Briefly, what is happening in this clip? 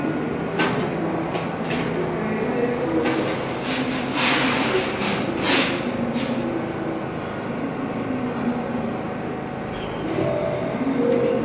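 Running noise of an R62A subway car heard from on board.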